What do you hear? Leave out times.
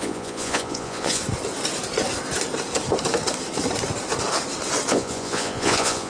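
Sheets of card and patterned paper rustling and tapping as they are handled and laid down on a pile, a few short sharp taps over a steady background hiss.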